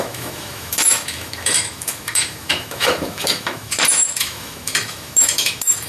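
Steel quick-attach A-frame being unfastened and worked off a compact tractor's front three-point hitch by hand: a string of sharp metal clinks and knocks, several with a short ring, the loudest about three and a half seconds in.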